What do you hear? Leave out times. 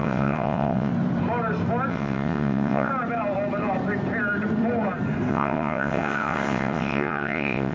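Late model stock car engines running at a steady low pitch on the track.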